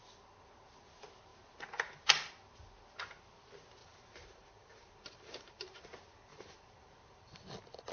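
Irregular small plastic clicks and taps as toy stamps and their lids are handled and fitted back into a plastic toy stamp case, with a cluster of sharper clicks about one and a half seconds in and another near the end.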